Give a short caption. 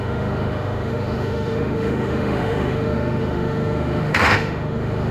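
An engine running steadily.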